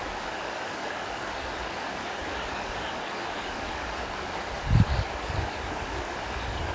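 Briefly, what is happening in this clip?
Steady rushing of flowing water.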